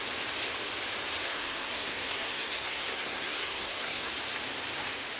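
Outdoor paddy-field ambience: a steady hiss with a high, fast-pulsing tone from about two seconds in. It begins to fade out near the end.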